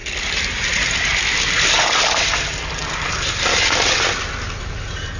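Eight 1/64 die-cast cars released from a starting gate with a sharp click, then rolling and clattering together down a plastic MagTrack gravity-race track. The rattle swells about two seconds in and again near four seconds.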